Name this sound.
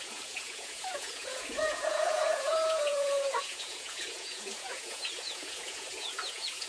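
chicken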